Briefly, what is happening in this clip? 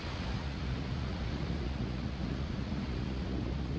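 Wind buffeting the microphone as a low rumble, over the steady rush of a fast, swollen river flowing below the bridge.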